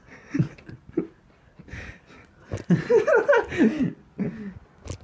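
Boys laughing without words, loudest for a second or so midway, with a few sharp knocks and rustling as the phone is grabbed and its lens covered.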